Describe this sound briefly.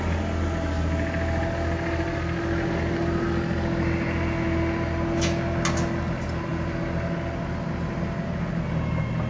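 Kubota compact tractor's diesel engine running steadily while its front-loader forks move logs.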